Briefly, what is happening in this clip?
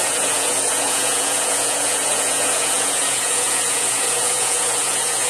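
Handheld hair dryer running steadily while blow-drying long hair: a constant rush of blown air with a faint steady hum under it.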